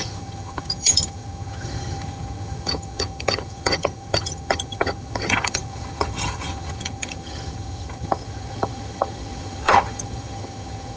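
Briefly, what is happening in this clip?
A round hammerstone striking a flint nodule.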